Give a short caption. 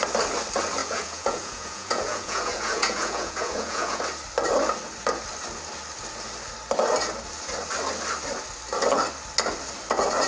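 Slotted metal spatula stirring and scraping spring onions and onion frying in oil in a metal pan, in repeated irregular strokes over a steady sizzle.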